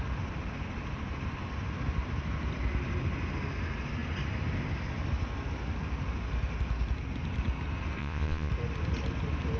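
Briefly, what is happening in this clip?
Steady rolling rumble of an HO-scale model train's wheels running on the track, carried into a camera riding on a flatcar directly behind the Santa Fe diesel locomotive.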